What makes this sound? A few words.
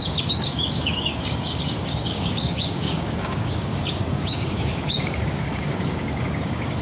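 birds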